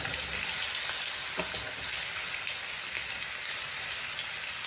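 Diced raw potatoes frying in hot vegetable oil in a pan: a loud, steady sizzle with a few sharp crackles, starting just as the potatoes hit the oil.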